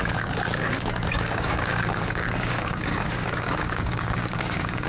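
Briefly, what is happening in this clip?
Strong headwind rushing over the microphone, with a steady low motor hum underneath and scattered light clicks.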